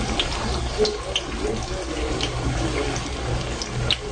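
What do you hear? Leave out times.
Banana blossom patties deep-frying in hot oil in a wok: a steady sizzle with scattered crackles and pops.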